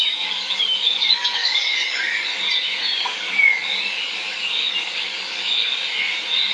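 Forest bird chorus: many wild birds calling at once, a steady tangle of overlapping chirps, trills and short whistles.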